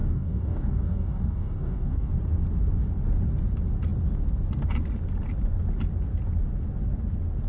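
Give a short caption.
Steady low rumble of a car driving at low speed, engine and tyre noise picked up by an onboard camera.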